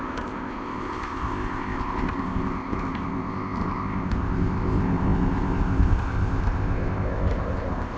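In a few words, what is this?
traffic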